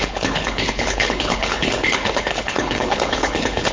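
Ice cubes rattling inside a stainless-steel cocktail shaker being shaken hard, a rapid, even clatter of knocks against the metal.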